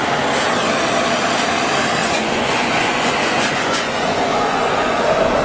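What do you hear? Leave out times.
Gas blowtorch flame burning with a steady hiss as it heats lead body solder on a car body seam during lead loading.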